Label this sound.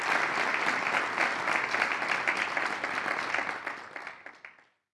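applause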